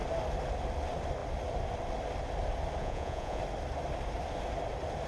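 Boat motor running steadily under way, a constant low rumble and hum with water and wind noise around it.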